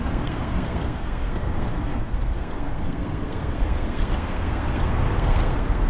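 Steady outdoor street noise with a heavy low rumble.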